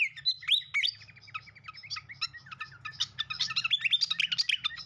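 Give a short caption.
Malaysian pied fantail singing.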